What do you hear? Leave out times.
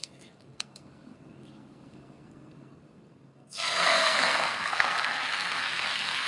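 Food sizzling gently in a nonstick frying pan, with light clicks of chopsticks and a spatula against the pan as a sausage is rolled up in an egg omelette.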